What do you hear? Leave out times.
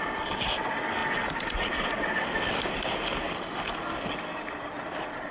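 Scale RC crawler trucks with brushed electric motors driving over loose gravel, their motors and gearboxes whining over the crunch of tyres on stones.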